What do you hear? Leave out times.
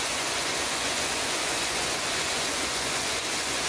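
Heavy rain falling on a metal roof: a dense, steady hiss.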